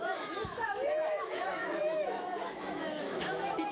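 Chatter: several people talking over one another.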